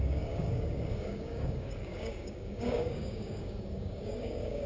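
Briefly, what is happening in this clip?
Distant quadcopter with SK3 2822 brushless motors and 8x4.5 props buzzing in acro flight, its pitch wavering up and down as the throttle changes. A steady low rumble runs underneath.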